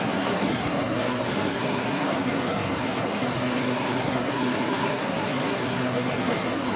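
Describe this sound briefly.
Steady running drone with several low hum tones and no change: a Honda EU2000 inverter generator running under load, with an electric fan as the load.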